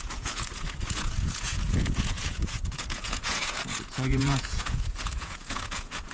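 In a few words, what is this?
aluminium foil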